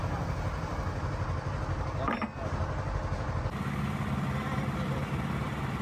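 A truck engine running steadily, with a brief sharp sound about two seconds in; the engine note changes abruptly about three and a half seconds in.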